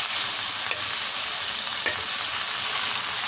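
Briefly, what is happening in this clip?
Raw minced meat sizzling in hot oil with onions in a non-stick karahi.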